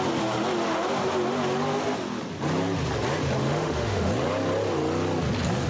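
Tube-chassis rock buggy's V8 engine revving hard up and down, over and over, as it crawls and climbs over rocks. The sound dips briefly about two seconds in, then the revving resumes.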